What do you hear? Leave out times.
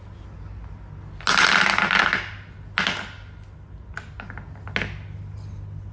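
Solid linden-wood balls knocking against each other and dropping into a wooden bowl: a run of sharp wooden clicks, with a few longer clatters where several balls tumble in together.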